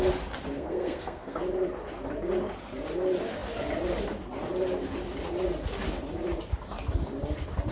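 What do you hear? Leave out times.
A flock of Alföldi-Körösi tumbler pigeons cooing, many low coos overlapping continuously.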